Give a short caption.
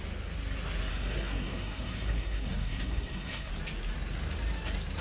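A steady low rumble in the background.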